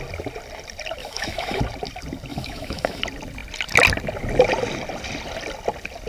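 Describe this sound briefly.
Muffled underwater water noise, a low churning wash recorded with the camera submerged.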